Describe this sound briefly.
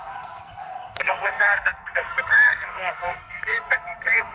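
A pack of beagles baying on a rabbit's trail.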